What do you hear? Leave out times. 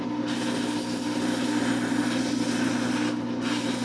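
Hot air rework station blowing steadily, a constant hum with a hiss of air, while it heats the micro USB port off the circuit board to desolder it.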